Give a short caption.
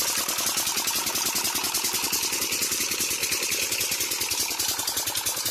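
Old Petter single-cylinder diesel engine running steadily under load, driving a tube-well pump by a flat belt, with a fast, even beat of its firing.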